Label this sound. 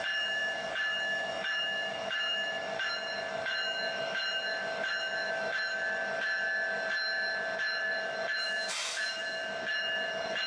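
locomotive bell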